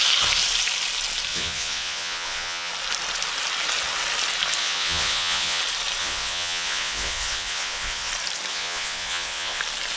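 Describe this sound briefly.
Flour-coated crucian carp frying in hot sunflower oil in a pan.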